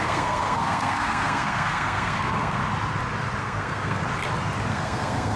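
A car passing on the street: tyre and road noise swelling over the first second or two, then slowly fading away. A single sharp click sounds about four and a half seconds in.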